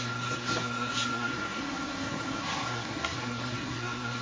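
A steady low hum with a thin, steady high tone over it. A few faint light clicks come from the brass clock movement as its parts are handled.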